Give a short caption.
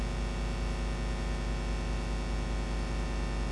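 Steady electrical mains hum with a light hiss from the hall's sound system.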